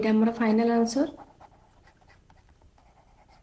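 A woman speaks briefly. Then comes faint, scattered scratching of a stylus writing on a tablet.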